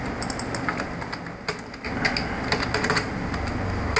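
Computer keyboard typing and mouse clicks: scattered light clicks in short clusters, as colour values are keyed into a field.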